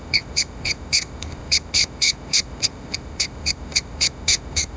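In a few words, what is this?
predator call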